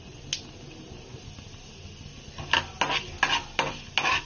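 Urad dal and mustard seeds sizzling in hot oil in an aluminium kadai, with one click about half a second in. From about two and a half seconds in, a metal ladle scrapes and knocks against the pan as the dal is stirred.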